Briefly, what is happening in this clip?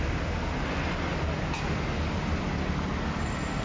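City street traffic: a steady roar of vehicles passing.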